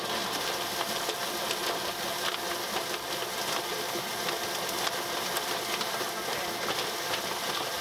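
Kitchener drum-style chicken plucker switched on, its electric motor spinning the rubber-fingered plate while a scalded chicken is held in the drum to strip its feathers. It starts suddenly just after the beginning, runs steadily and loud, and winds down near the end.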